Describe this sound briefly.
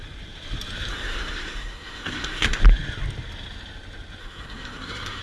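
Adventure motorcycle riding slowly over a gravel and dirt trail, a low steady engine and road rumble.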